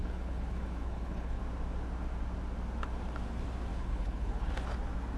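Steady low electrical hum of workshop equipment, with a few faint clicks about halfway through and near the end.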